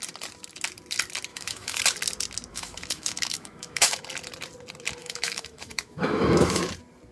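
Plastic wrapper of a flavoured milk drinking straw being handled and opened, crinkling and crackling in many small clicks, with a louder rustle lasting under a second near the end.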